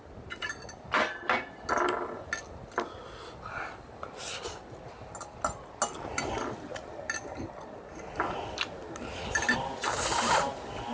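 Eating sounds: a metal fork scraping and clinking on a ceramic plate, with two sharp clinks about a second in, then a long slurp of noodles near the end.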